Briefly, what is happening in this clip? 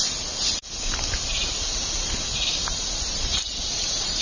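Forest cicadas chorusing.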